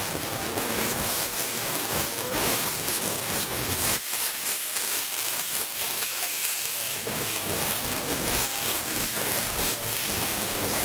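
Loud, steady static-like hiss with a crackly texture.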